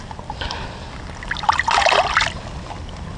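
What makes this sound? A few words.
water splashing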